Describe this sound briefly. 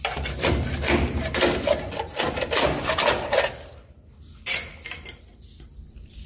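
Edible-nest swiftlets clicking and chirping in fast, dense runs.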